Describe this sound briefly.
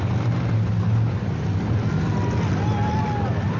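Monster truck engine running with a steady, deep drone.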